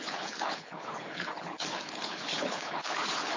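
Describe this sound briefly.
Crinkling and rustling of SIGA Fentrim IS 20 adhesive tape as its paper backing is peeled away and the tape is pressed and smoothed onto the window frame by hand, with many small irregular crackles.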